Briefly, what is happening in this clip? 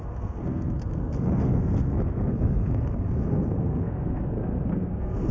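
Wind buffeting the camera's microphone: a loud, uneven low rumble that swells and eases.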